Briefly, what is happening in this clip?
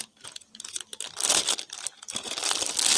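Gift wrapping and plastic packaging handled by hand, crinkling and rustling in irregular bursts. There is a sharp loud crackle just before the midpoint and a longer rustle a little later.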